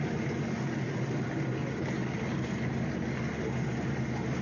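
Passenger ferry's engine running with a steady low drone, mixed with water rushing along the hull.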